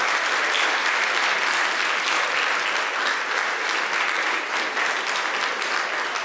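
Theatre audience applauding steadily: a dense, even patter of many hands clapping.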